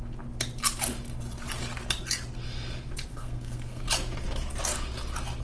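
Lay's potato chips being bitten and chewed: a run of short, sharp crunches, over a steady low hum.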